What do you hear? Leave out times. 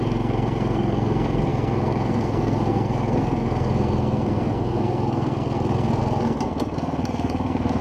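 Go-kart's small engine running close to the microphone while the kart is driven, its pitch shifting a few times with the throttle.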